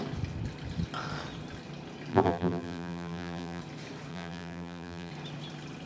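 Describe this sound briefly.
Tap water running into a kitchen sink as a fish is rinsed and handled, with a few sharp knocks.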